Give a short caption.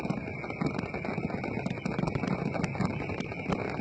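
Fireworks display going off in a dense, continuous barrage: heavy booming bursts under rapid crackling pops.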